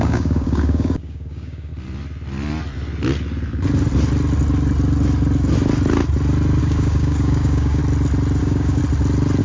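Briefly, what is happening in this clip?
Honda CRF450R dirt bike's single-cylinder four-stroke engine running close by, its pitch rising and falling with the throttle as it is ridden.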